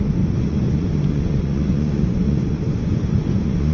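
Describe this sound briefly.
Steady low rumble of a Boeing 737-800's CFM56 jet engines and rushing airflow, heard inside the passenger cabin while the plane descends on approach.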